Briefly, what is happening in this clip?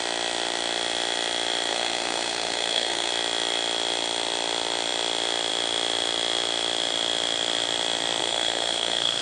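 Dekton DK-2603BL cordless rotary hammer drill boring a 10 mm masonry bit into a block of bluestone, running steadily with a high whine.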